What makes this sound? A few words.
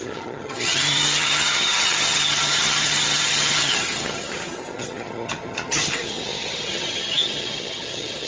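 sink tap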